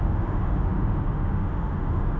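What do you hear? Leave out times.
Steady low rumble of road and tyre noise inside the cabin of a Citroen C5 X plug-in hybrid cruising at highway speed.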